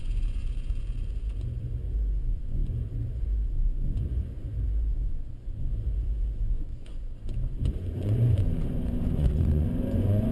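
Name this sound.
car engine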